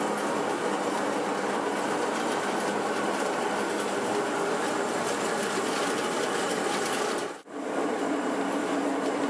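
Motorized grape crusher-destemmer running steadily, a dense mechanical clatter as it crushes red wine grapes and strips their stems. The sound breaks off for a moment about three-quarters of the way through, then carries on.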